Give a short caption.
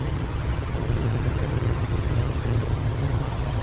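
Ocean surf washing in steadily, with wind rumbling on the microphone.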